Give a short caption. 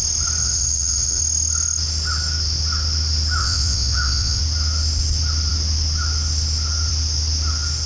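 Chorus of crickets and other insects: a steady high trilling.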